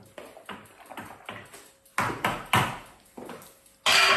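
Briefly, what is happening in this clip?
Wooden spoon stirring yeast into beer wort in a plastic fermenting bucket.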